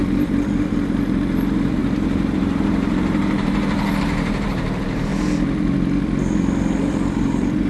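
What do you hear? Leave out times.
Honda CBR1000RR's inline-four engine running at low revs as the bike rolls slowly through traffic.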